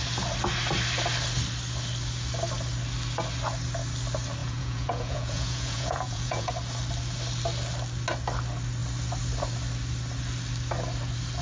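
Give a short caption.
Asparagus spears frying in butter in a hot pan, with a steady sizzle, while a wooden spatula stirs them, knocking and scraping against the pan at irregular moments.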